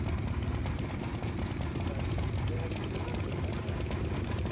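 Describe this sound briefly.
Bamfords single-cylinder stationary engine running steadily.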